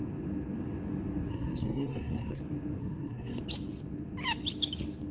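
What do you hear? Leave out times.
Baby banded leaf monkey giving shrill, high-pitched squeaky calls.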